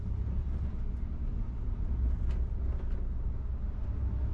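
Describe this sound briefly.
A Mercedes-Benz Citaro CNG city bus, with its natural-gas engine, driving with a steady low rumble of engine and road.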